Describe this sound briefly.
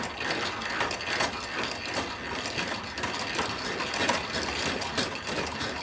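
Hand-cranked Silver drill press being turned, its gears and feed ratchet clicking rapidly as a large bit cuts into steel plate.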